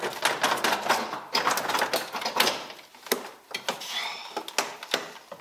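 Plastic dashboard of a 2000 Jeep Wrangler TJ being pulled and rocked loose by hand: a dense run of plastic scraping and clattering with several sharp knocks, busiest in the first three seconds.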